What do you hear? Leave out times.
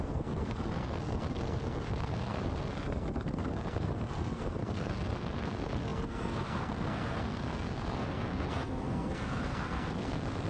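Steady, loud wind noise buffeting the microphone on a Kawasaki Ninja ZX-10R at speed, with the bike's inline-four engine running faintly underneath.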